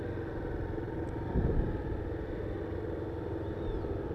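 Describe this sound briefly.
Honda CG 160 Fan motorcycle's single-cylinder four-stroke engine running as it is ridden through tight turns, heard from the rider's seat.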